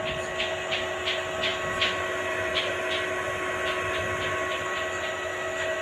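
Small inverter welding machine switched on and idling: a steady hum with several fixed tones, with irregular short ticks a few times a second.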